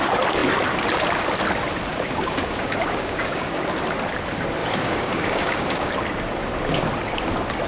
Soundscapes > Nature
Gentle lapping of water in rocky beach
Gentle lapping of water on a rocky beach in Ikaria, Greece, on a summer day.
shore, waves, beach, seaside, ocean, sea, rocky, water